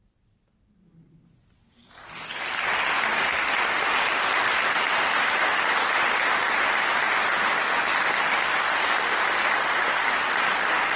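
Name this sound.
applause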